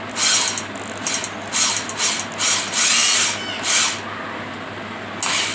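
Electric drill powering a homemade rod-bending machine, switched on in about nine short bursts, the longest about two and a half seconds in, turning the machine's bending arm.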